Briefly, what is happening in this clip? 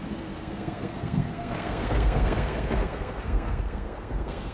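Rain with rolls of thunder.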